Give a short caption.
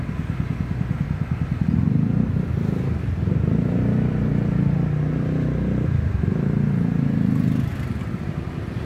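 Motorcycle taxi's engine running under the passenger, swelling louder several times and easing off in between.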